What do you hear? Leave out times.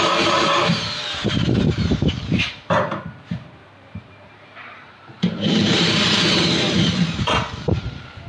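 Handheld corded electric drill running and drilling into the cabinet board.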